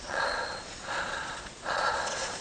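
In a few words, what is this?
breathing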